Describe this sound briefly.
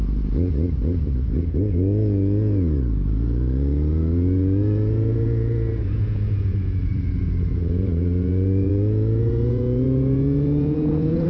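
Kawasaki Z750 inline-four engine pulling away under acceleration.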